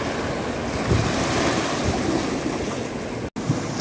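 Sea waves washing against a rock jetty, with wind buffeting the microphone. The sound cuts out for an instant about three and a half seconds in.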